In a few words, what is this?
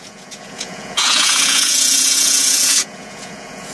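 wood lathe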